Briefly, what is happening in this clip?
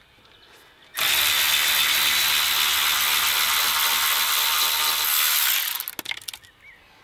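Cordless ratchet motor spinning out the brake caliper's slide pin bolts: three short bursts.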